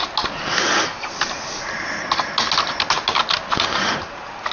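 Typing on a computer keyboard: quick, irregular keystrokes with short pauses, typing out a short line of text.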